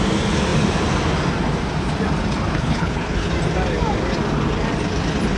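Steady city street traffic noise, a continuous low rumble, with indistinct voices in the background.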